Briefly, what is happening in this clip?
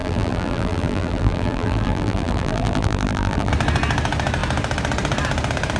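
Large river passenger launch's engine running with a steady low rumble over water churning in the propeller wash.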